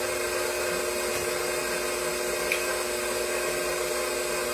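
KitchenAid stand mixer running at a steady speed, its motor giving a constant hum.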